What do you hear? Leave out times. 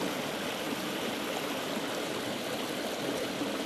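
Water of a backyard pondless waterfall and stream splashing and trickling over rocks in a steady, unbroken rush.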